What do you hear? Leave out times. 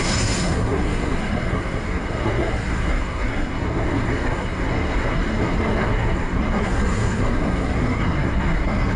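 Double-stack intermodal well cars rolling past on steel rail: a steady rumble of wheels and car bodies, with short high squeals from the running gear a few times.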